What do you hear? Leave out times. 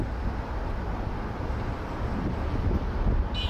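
Wind and road noise from riding along a street in a moving vehicle.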